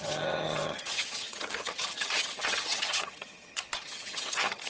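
A short held 'umm' of a man's voice in the first second, then a large paper instruction sheet rustling and crackling in irregular sharp crinkles as it is unfolded and handled.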